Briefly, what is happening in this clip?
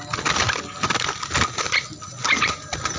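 A small wild bird fluttering its wings as it is let go from a hand and flies off, with scattered rustling clicks and a few short high chirps.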